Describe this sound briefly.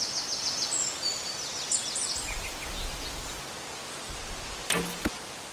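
A bowstring released.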